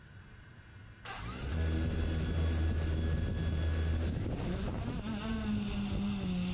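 Yuneec Typhoon H hexacopter's rotors start suddenly about a second in and run steadily at low speed, then climb in pitch near the middle and waver as the drone lifts off.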